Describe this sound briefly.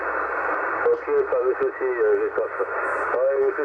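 A distant CB station's voice received in lower sideband on a Yaesu FT-450 transceiver's speaker: a narrow, steady hiss of band noise with a weak voice buried in it.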